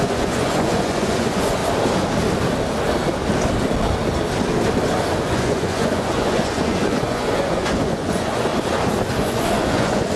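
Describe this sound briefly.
Enclosed autorack freight cars rolling past close by: a steady, loud rumble of steel wheels clicking along the rails.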